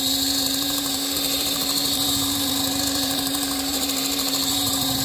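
Electric hand mixer running at a steady speed, its twin beaters churning flour into chocolate cake batter in a steel bowl. The motor's hum rises in pitch just at the start, then holds one steady tone.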